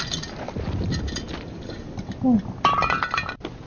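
Metal canteen clinking and scraping against stones as it is picked up and handled, with a brief metallic ring about three seconds in.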